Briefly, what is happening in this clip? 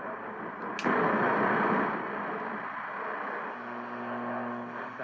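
Hammarlund HQ-100A valve communications receiver being tuned across the band: a steady hiss of static, with snatches of garbled voices and wavering whistles drifting in and out as stations pass.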